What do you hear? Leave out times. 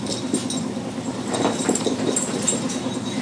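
Two small dogs, a Shorkie and a Morkie, play-wrestling on carpet: scuffling and shuffling with a few sharp knocks.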